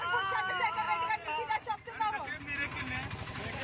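A woman crying and speaking in distress, with another woman's voice alongside, over the low steady rumble of the vehicle they are riding in.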